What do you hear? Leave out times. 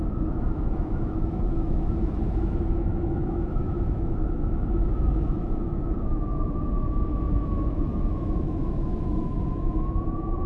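A steady low rumbling drone under a thin, whistling tone that slowly drifts up and down in pitch.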